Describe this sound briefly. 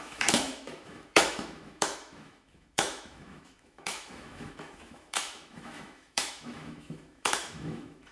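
Plastic bucket lid, fitted with a cyclone dust-separator cone, snapping down onto the bucket rim as it is pressed home around the edge.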